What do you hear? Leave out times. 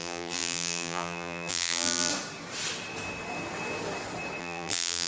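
Bag-in-box bag making machine running.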